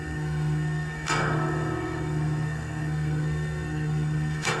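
A low electric bass note held ringing on the fretless bass while the string is brought up to pitch, with two sharp clicks, one about a second in and one near the end.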